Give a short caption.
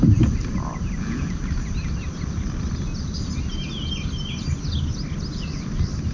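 Songbirds chirping in short repeated phrases over low, steady outdoor background noise.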